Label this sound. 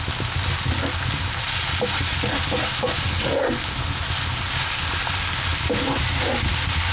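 frying pan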